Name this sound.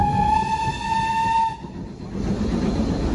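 steam train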